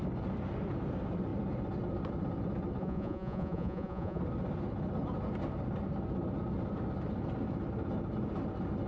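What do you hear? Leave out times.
Motorized bangka's engine running steadily at a constant speed, with a dense low drone.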